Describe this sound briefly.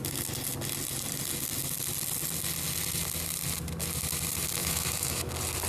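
Stick (shielded metal arc) welding on a steel T-joint.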